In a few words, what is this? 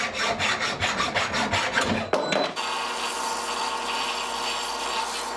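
belt sander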